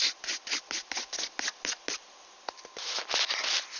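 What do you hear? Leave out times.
Scratchy rubbing on paper. There are two long stretches of steady rubbing.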